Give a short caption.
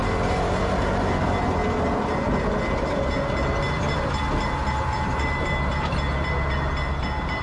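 A GE 55-ton diesel switcher runs with a steady low drone as it moves through the yard with a caboose in tow.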